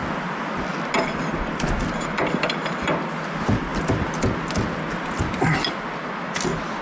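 Hand tools clinking and knocking on the steel of a John Deere 650J dozer's hydraulic lift cylinder as a mechanic works on it with a wrench: scattered sharp clicks, the loudest cluster about five seconds in.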